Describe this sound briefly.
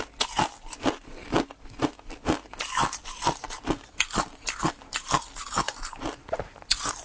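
A person biting and chewing freezer frost.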